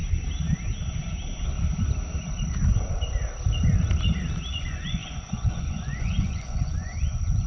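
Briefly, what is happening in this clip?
A night chorus of frogs, many short chirping calls overlapping without pause, over a steady high whine.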